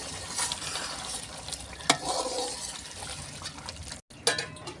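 A spoon stirring chicken in a pot of simmering masala gravy to mix in added salt, with scraping and a few sharp knocks against the pot, the loudest about two seconds in. The sound drops out for a moment near the end.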